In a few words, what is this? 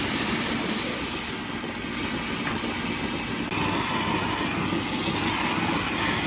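pressure washer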